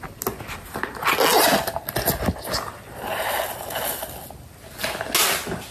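Plastic container handled and shaken, pouring heart-shaped sequins out onto slime: several short rustling, scraping bursts, the loudest about one and a half seconds in.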